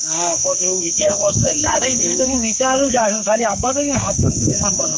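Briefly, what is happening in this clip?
A steady, high-pitched insect drone, crickets by their sound, runs without a break under men's voices talking.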